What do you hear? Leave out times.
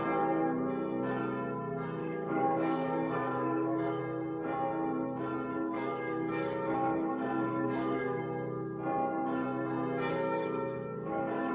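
Simulated peal of the 1932 church bells cast by the Ulrich foundry in Apolda, ringing together in swinging peal.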